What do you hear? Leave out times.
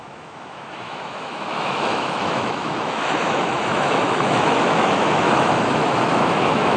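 Ocean surf.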